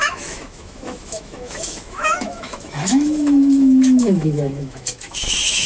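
A single drawn-out animal call about two and a half seconds in, lasting nearly two seconds: it rises, holds, then drops lower at the end. Faint clicks of hands and steel plates during a meal come through around it.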